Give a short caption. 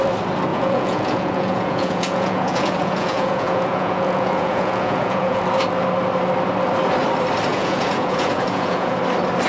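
Škoda 15TrM trolleybus driving at street speed, heard from the cab: a steady hum with a few held tones from its electric drive and auxiliaries, over tyre and road noise, with occasional sharp clicks.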